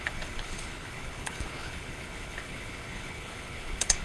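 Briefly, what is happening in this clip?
Clicks of a computer mouse and keyboard.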